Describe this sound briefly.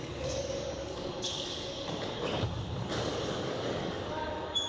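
Futsal being played on a hard indoor court: many short, high squeaks of sneakers on the floor, sharp thuds of the ball being kicked and bouncing, and players shouting, all echoing in a large hall.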